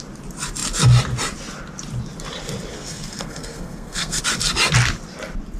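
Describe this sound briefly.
Pork being cut with a blade in irregular back-and-forth rasping strokes, like sawing, with small knocks between the strokes.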